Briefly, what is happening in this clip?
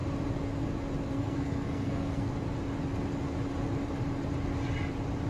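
Truck driving on the road: steady engine drone and road noise with a constant low hum, unchanging throughout.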